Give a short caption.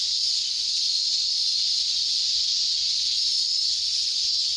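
Loud, steady cicada chorus with an unbroken sizzling hiss.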